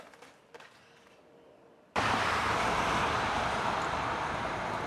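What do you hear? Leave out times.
Skateboard on pavement.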